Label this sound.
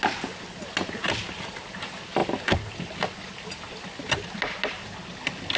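wood chopping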